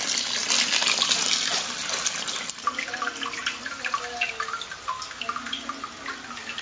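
Hot sparge water poured over the malt in a brew-in-a-bag mash bag, rinsing the grain, for about three seconds; then wort trickling and dripping through the bag into the kettle below.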